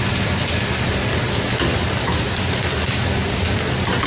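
Minced garlic frying in plenty of oil in a small pan: a steady sizzle with a few sharp pops and crackles.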